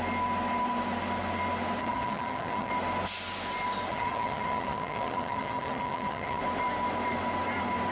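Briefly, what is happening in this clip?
Two F40PH-2 diesel locomotives hauling a long passenger train slowly out of a station, their engines running and growing louder as they approach, with a steady high whine throughout.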